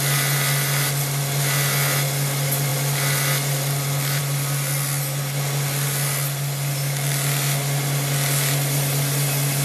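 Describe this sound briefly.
A belt grinder runs with a steady motor hum while a steel knife blade is ground against the abrasive belt over its contact wheel. The grinding noise swells and eases many times as the blade is pressed on and lifted off.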